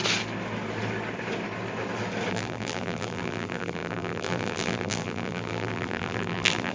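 A steady low mechanical hum, like a motor running, with a few short clicks or taps.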